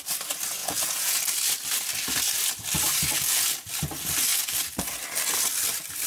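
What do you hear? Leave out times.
Black plastic bag wrapping, bound with duct tape, crinkling and tearing as it is pulled open by hand, an irregular rustling throughout.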